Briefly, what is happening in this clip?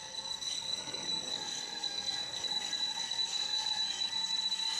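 Freight train of tank wagons entering a siding.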